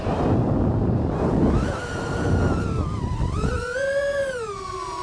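FPV quadcopter's brushless motors whining, the pitch rising and falling with the throttle. Wind rushes over the microphone for the first three and a half seconds or so, then drops away, leaving the motor whine clear.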